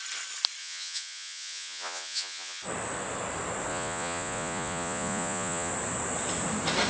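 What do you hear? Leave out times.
Scattered clicks, knocks and rattles of tools and materials being handled on a truck bed, over a faint high hiss.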